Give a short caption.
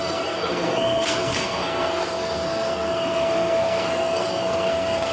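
Hart Pro upright vacuum running steadily on carpet, its motor holding a steady whine over the rush of suction. A few sharp crunches and clicks come through as debris is sucked up.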